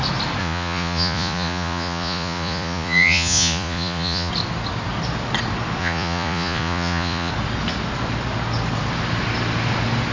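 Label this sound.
bird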